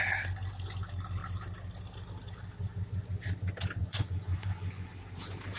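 A 1965 Pontiac's engine idling, a steady low pulsing from the exhaust, with a few sharp clicks in the second half.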